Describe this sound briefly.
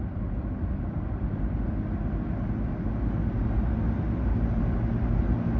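1991 Eastern Electric 20-inch box fan (a rebadged Lasko 3723 with a three-speed Marco motor) running.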